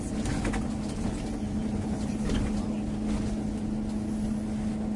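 Cabin sound of a Scania CL94UB city bus under way: the rear-mounted diesel engine runs with a steady hum over road rumble, with a few light clicks or rattles in the first second.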